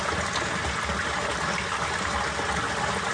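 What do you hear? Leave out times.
Running water flowing steadily, a continuous even rush with no pauses.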